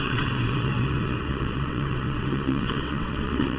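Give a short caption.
A few sharp computer-mouse clicks over a steady low background hum.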